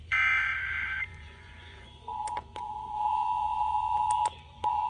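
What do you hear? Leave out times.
Emergency Alert System test broadcast over FM radio.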